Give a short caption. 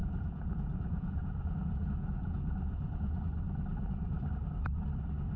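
Engine of a small motorized outrigger fishing boat running steadily while the boat is under way, with three brief sharp clicks scattered through it.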